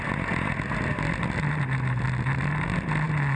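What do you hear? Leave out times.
Off Roader rally buggy's engine heard on board under hard driving, its pitch falling and climbing again several times as the driver shifts and lifts off the throttle, over a steady rush of wind and gravel noise.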